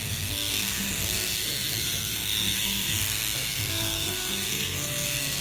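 Tattoo machine running steadily as it works ink into the skin of an upper arm, a continuous electric buzz.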